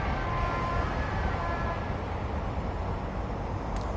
仁和步道, Hukou Township - under the high-speed railroads
under high-speed railroads, traffic sound, birds sound, Suona, Zoom H2n MS+XY
12 August 2017, 17:52